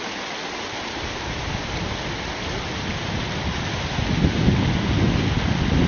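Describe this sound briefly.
Steady rushing of water flowing over the rims of travertine terrace pools.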